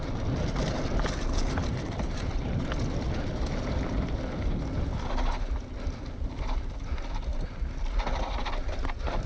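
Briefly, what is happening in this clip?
Mountain bike ridden down a rough dirt trail: wind rumbling steadily on the microphone, tyres rolling over dirt and stones, and the bike rattling and knocking over bumps.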